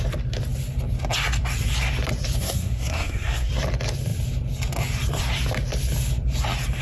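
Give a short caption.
Pages of a hardcover sticker book being turned and smoothed by hand: repeated papery swishes and rustles, with a few sharper page flips, over a faint steady low hum.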